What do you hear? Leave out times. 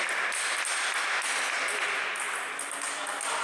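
Table tennis ball struck back and forth with rubber-faced paddles and bouncing on the table during a doubles rally, a quick run of sharp clicks, with voices in the background.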